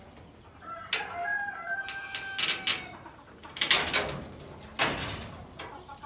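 Ardi goats bleating at close range: a few calls starting about a second in, some clear and pitched, the loudest rough and hoarse around the middle.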